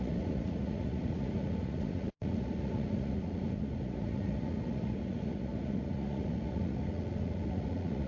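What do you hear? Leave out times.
Cessna 172's piston engine and propeller running steadily in cruise flight, a constant drone heard inside the cabin.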